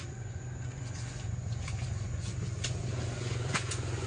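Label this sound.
engine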